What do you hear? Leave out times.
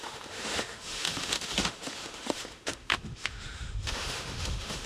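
Plastic trash bags and cardboard rustling and crinkling as gloved hands shift them in a dumpster, with scattered short knocks and clunks.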